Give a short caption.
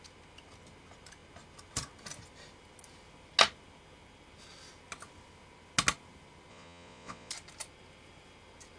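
Scattered clicks and taps of small plastic and sheet-metal parts of a JVC GR-D725 miniDV camcorder being handled and pulled apart, as a circuit board is taken off and a metal chassis frame is lifted.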